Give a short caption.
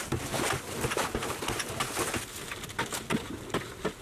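Hand digging in packed earth.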